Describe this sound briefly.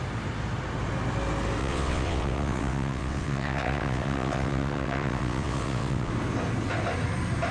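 Tracked demolition excavator at work, its diesel engine running with a steady low drone, with scattered clanks and crunches of steel as its demolition grab pulls at the building's steel framing.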